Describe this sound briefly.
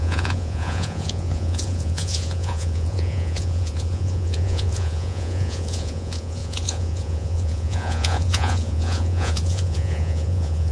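Scattered scraping and clicking as a small horned animal rubs its head and horns against a pickup truck's metal front bumper to scratch itself, over a steady low hum.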